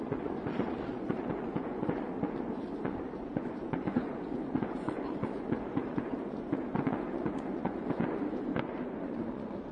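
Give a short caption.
Aerial fireworks display: many sharp bangs of bursting shells in quick succession, with crackling between them.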